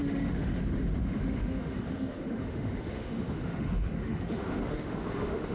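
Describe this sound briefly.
Wind buffeting the microphone over the steady rumble of a boat and the water around it.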